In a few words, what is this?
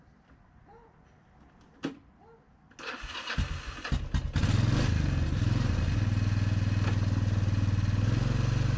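ATV engine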